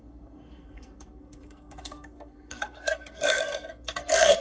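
Evaporated milk pouring from a can into a glass blender jar, coming in two short gurgling bursts in the second half after a quiet stretch with faint ticks.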